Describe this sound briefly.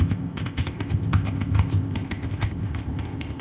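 Typing on a computer keyboard: fast, irregular key clicks over a steady low hum.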